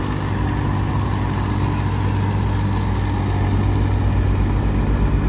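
Massey Ferguson 1035 DI tractor's three-cylinder diesel engine working under load as it pulls a loaded trailer up a dirt ramp: a steady low chugging hum that grows slightly louder toward the end.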